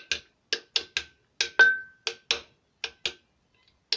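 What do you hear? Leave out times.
A socket ratchet clicking in quick runs as it works the flywheel bolts of a Peugeot 504 diesel engine.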